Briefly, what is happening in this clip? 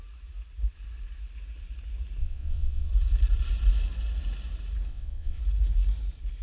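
Wind buffeting an action camera's microphone while skiing downhill, with the hiss of skis sliding over snow.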